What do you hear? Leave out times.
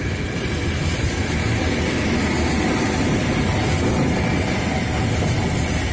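Freight train of tank wagons rolling past close by: a steady rumble of wheels on the rails.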